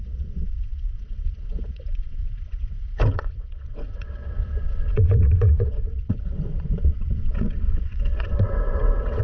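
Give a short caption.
Underwater sound of a night spearfishing dive, heard through the camera: a constant low rumble of water with scattered ticks and knocks.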